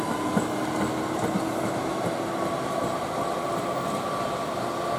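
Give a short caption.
Commuter train of Comet coaches rolling past and pulling away, hauled by a PL42AC diesel locomotive: a steady rumble of wheels on rail.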